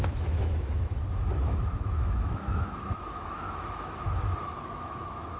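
A sudden loud boom, then a low rumble that wavers and dies away over about three seconds, with a steady high tone held underneath.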